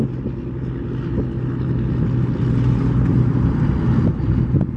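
A 1987 Cadillac Brougham's 307 cubic-inch V8 runs with a low, steady hum as the car pulls away at low speed.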